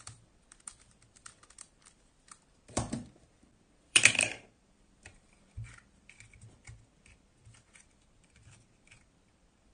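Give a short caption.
Plastic twisty puzzle being turned by hand.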